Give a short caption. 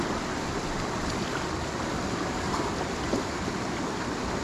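Shallow, fast river rushing steadily over rocks.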